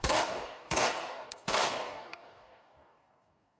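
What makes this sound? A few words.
pistol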